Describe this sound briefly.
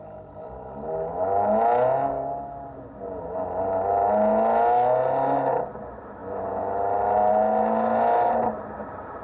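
2018 Subaru WRX's turbocharged flat-four exhaust through a 3" axle-back muffler delete, heard at the tailpipes during a full-throttle pull from 15 to 40 mph.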